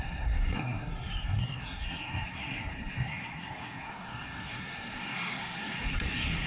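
Electric motor and propeller of a Flex Innovations RV8 G2 60E radio-controlled plane flying overhead at a distance, giving a faint, steady whine. Wind rumbles on the microphone.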